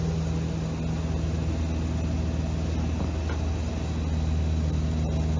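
Steady low hum with several held deep tones, unchanging throughout.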